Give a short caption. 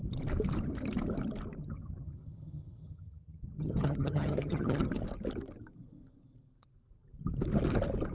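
Scuba diver's exhaled breath leaving the regulator as a rush of bubbles right by the mask-mounted camera, heard underwater through its waterproof case.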